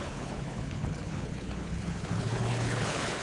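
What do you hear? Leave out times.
Four-wheel-drive SUV fording a fast river: water rushing and splashing against the body, heard from inside the cab, with the engine working under load and its pitch rising and falling.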